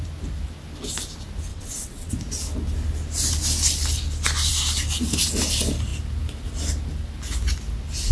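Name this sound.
paper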